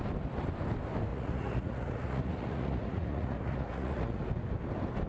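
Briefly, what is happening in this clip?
Steady wind rushing over a motorcycle-mounted camera's microphone while riding at road speed.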